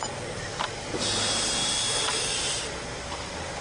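A soft hiss lasting about a second and a half, with a few light clicks before and during it, over quiet room tone.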